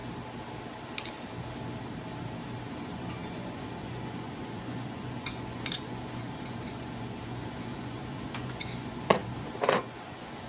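Scattered light clinks and knocks of kitchen utensils and dishes during sushi roll preparation, with the two loudest knocks near the end, over a steady low hum.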